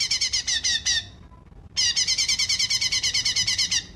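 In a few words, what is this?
songbird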